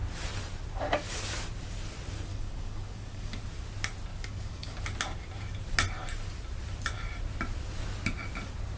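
Metal fork clinking and scraping on a ceramic plate while pulling meat off a roast chicken leg: a string of sharp irregular ticks in the second half, after a couple of brief rustles.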